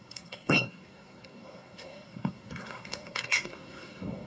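Steel pliers handled against a glass jar of salt water: a few sharp clicks and clinks, the loudest about a second in with a brief ring, another about three seconds later, and faint small clicks between.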